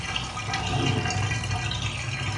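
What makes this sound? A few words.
shower water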